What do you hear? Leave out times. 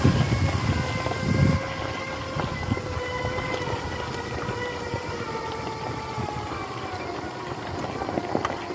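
Whine of an Extreme X8 four-wheel-drive power wheelchair's electric drive motors as it drives along, the pitch drifting slightly with speed.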